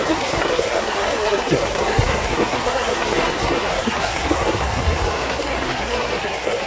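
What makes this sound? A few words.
river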